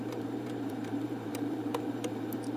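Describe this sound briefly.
Steady low mechanical hum, with a few faint light ticks as raw zucchini slices are laid onto a mesh dehydrator tray.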